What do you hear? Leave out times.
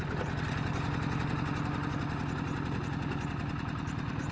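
Single-cylinder diesel engine of a two-wheel walking tractor running steadily with a fast, even beat as it pulls a loaded trailer, slowly fading as it moves off.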